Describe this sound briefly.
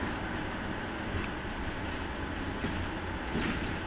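Coach bus running on the road, heard from the driver's cab: a steady engine and road rumble.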